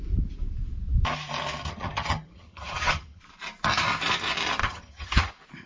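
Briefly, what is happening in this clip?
Aluminium solar racking rails being handled: a few sharp metal clicks.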